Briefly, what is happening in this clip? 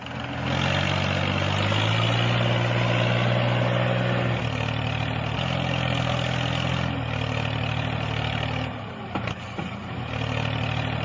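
Tractor engine sound, a diesel-type engine running with its pitch stepping up and down.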